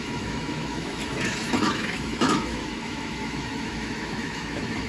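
Rottweiler and Staffordshire puppies play-fighting on a plastic slatted floor over a steady background hum, with two short sounds from the scuffle about two seconds in.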